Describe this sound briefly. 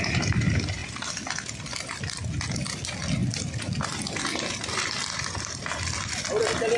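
Field sound of a scrub and forest fire: a steady rushing noise dense with small crackles from the burning dry brush, with faint voices in the background.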